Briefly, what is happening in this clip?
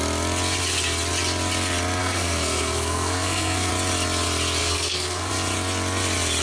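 Ogawa two-stroke petrol brush cutter running at working speed through thick grass and weeds. Its engine pitch wavers up and down as the cutting head loads and frees, with frequent ticks and snaps of stems being struck.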